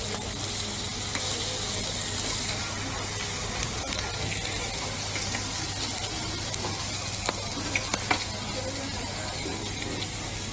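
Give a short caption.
Slices of meat sizzling on a hot flat-top griddle (plancha): a steady frying hiss.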